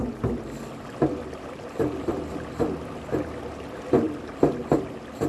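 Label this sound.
frame drum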